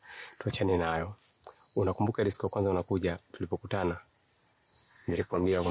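Steady high-pitched insect chirring, unbroken throughout, under spoken dialogue.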